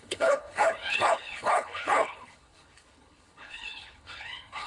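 Dog barking at a rat caught in a wire cage trap: five sharp barks in quick succession, about two a second, then fainter, softer calls near the end.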